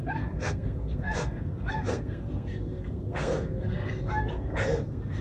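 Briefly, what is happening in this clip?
A man breathing hard during push-ups.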